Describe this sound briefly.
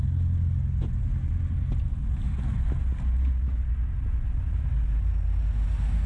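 A steady, loud low rumble.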